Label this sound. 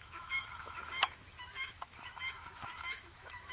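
birds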